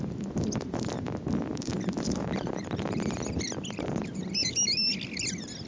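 Water from a garden hose splashing and pattering into a metal bucket as water balloons are filled, with small clicks and knocks. About four seconds in, a wavering high squeak sounds for a second or two.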